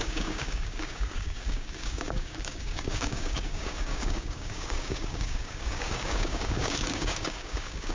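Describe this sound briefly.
Steady rumble and hiss of a ride along a rough off-road dirt track, with frequent knocks and rattles from the bumpy ground.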